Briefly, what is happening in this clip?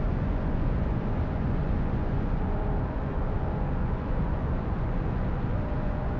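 Ferrari GTC4Lusso cars with Capristo exhausts cruising at speed.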